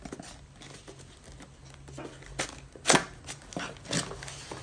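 Small cardboard product box being opened by hand: a quiet start, then several short, sharp scrapes and rips of cardboard as the end flap is worked open, the loudest about three seconds in.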